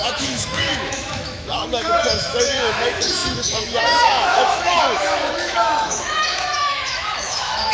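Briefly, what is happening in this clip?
Basketball game in a gymnasium: a ball bouncing on the hardwood court amid shouts and chatter from players, benches and spectators, echoing in the hall.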